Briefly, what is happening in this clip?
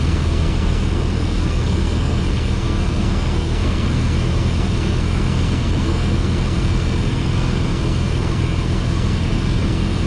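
Cessna 172S's four-cylinder Lycoming engine and propeller running steadily in flight, heard inside the cockpit.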